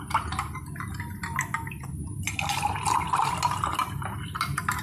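Water poured from a jug into glasses of sharbat over ice cubes, with small clicks of ice against the glass. It pours into one glass, then into the other, which is louder from about two and a half seconds in.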